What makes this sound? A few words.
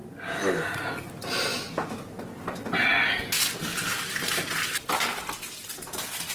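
paper wrapper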